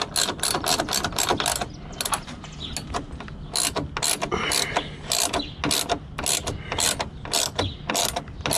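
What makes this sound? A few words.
ratchet wrench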